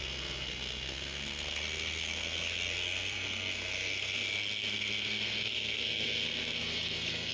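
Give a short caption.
Ursus tractor's diesel engine running steadily under load as it pulls a loaded manure trailer past.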